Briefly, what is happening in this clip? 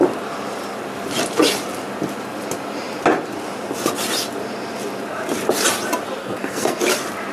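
A knife cutting raw wild boar meat on a cutting board.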